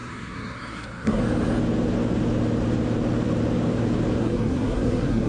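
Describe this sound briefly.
John Deere combine running steadily while harvesting wheat, heard beside its header as the reel and cutter bar take in the crop.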